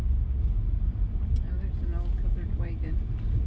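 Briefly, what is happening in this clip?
Off-road vehicle driving along a rough dirt track.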